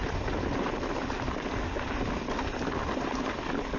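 Orbea Wild FS e-mountain bike rolling over a loose rocky trail: tyres crunching on gravel and stones, with a steady run of small clicks and rattles and a low rumble underneath.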